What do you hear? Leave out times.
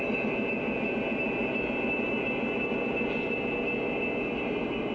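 Lionel O-gauge model freight train running past on three-rail track.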